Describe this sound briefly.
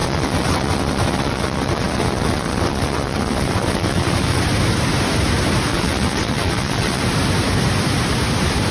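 Waterfall.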